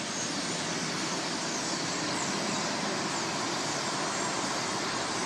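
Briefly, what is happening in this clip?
Steady outdoor ambient noise, a hiss-like haze that slowly grows louder, with faint short high chirps over it.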